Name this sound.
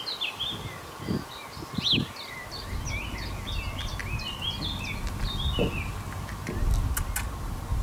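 birds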